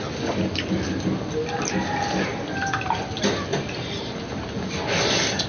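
Fingers stirring and scooping watery fermented rice in steel bowls, with dripping and small splashes. Short bird calls sound in the background.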